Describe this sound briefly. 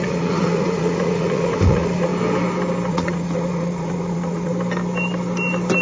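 A car's engine idling, a steady low hum heard inside the cabin.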